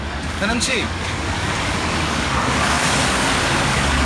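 Road traffic: a vehicle passing close by, its engine and tyre noise swelling over the last two seconds, over a steady low rumble of traffic.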